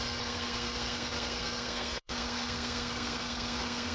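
Steady low electrical hum over a background hiss, with a brief drop to silence about two seconds in where the recording is cut and joined.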